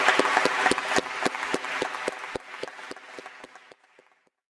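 Audience applauding, the clapping thinning out and fading away about four seconds in.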